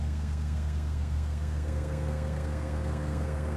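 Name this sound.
airplane engine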